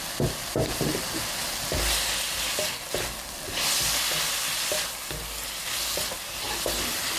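Blanched lettuce stems and garlic sizzling in hot oil in a stainless steel pan as a wooden spatula tosses them: a steady frying hiss that swells and eases as the stems are turned, with a few light knocks of the spatula against the pan.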